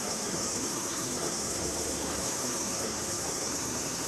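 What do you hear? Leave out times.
Steady, unbroken high-pitched drone of a cicada chorus over a low background rumble. No owl call is heard.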